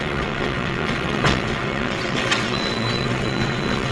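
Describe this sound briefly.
Office multifunction copier running a full-colour copy job: a steady mechanical hum with a low tone that starts as the job begins, and several clicks and knocks from the machine as it works.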